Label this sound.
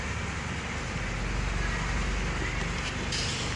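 cat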